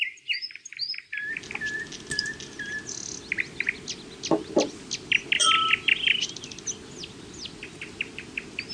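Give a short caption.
Small songbirds chirping and trilling in quick, varied phrases throughout.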